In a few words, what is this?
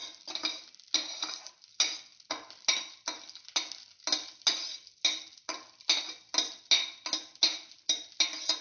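spoon in pan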